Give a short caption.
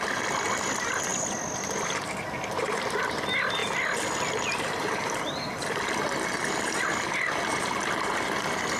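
Water churning and splashing from a small homemade RC boat's motor-driven paddle blades as it runs on open water.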